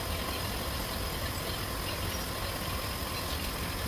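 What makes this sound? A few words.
shop machinery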